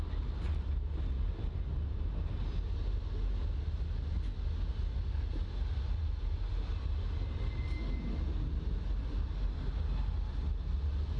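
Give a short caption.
A 1920s NSWGR CPH 'Tin Hare' diesel railmotor running along the track, heard from on board: a steady low rumble of engine and wheels on the rails, with a few sharp clicks scattered through it.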